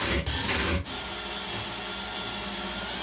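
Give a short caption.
Parkside cordless drill-driver running in many short bursts as it drives screws into OSB panelling, its motor whine rising and falling in pitch and stopping and starting abruptly, with a few sharp knocks in between.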